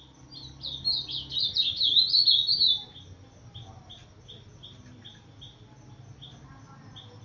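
Caged ultramarine grosbeak (azulão) singing: a quick warbling phrase of about three seconds, followed by a string of short single notes, about two or three a second.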